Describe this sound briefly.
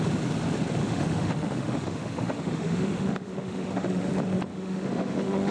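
Ferrari engine heard from inside the cabin while driving, its note mostly holding steady with a few brief dips.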